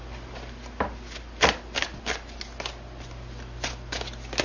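A tarot deck being shuffled by hand: an irregular run of soft slaps and snaps as cards strike each other, the loudest about one and a half seconds in.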